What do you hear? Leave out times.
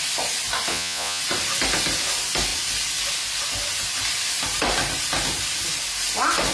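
Wild broccoli sizzling in hot oil in a frying pan as it is stirred, with a steady hiss and scattered knocks and scrapes against the pan.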